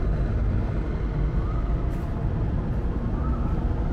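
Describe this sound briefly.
Street traffic below the rooftop: a steady hum of vehicle engines.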